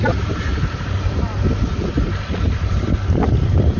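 Wind buffeting the microphone, a steady low rumble, with brief scraps of voices over it.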